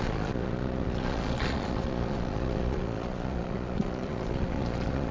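Steady background hum with a few low steady tones, a sharp click a little under one and a half seconds in and a faint tick about three and a half seconds in.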